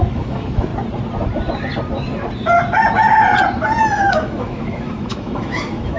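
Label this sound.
rooster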